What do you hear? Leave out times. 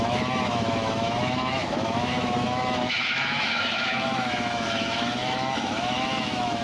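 Homemade engine-driven circular sawmill ripping an old mahogany log lengthwise. The engine runs steadily under the whine of the large blade, whose pitch sags and recovers again and again as it bites through the wood.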